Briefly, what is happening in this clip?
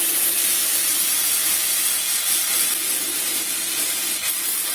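Homemade sandblaster blasting dried sand with compressed air onto a rusty brake drum.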